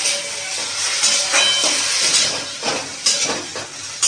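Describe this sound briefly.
Boiled sweet corn sizzling in hot oil in a kadai while a metal spatula stirs it, knocking and scraping against the pan.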